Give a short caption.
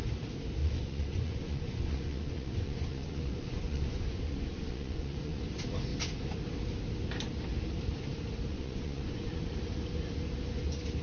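Airbus A330 cabin noise during the landing roll: a loud low rumble of engines and wheels on the runway.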